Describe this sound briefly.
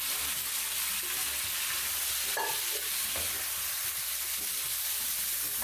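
Fish pieces, onion, tomato and peppers frying in a hot pan with a steady sizzling hiss as boiled ackee is tipped in.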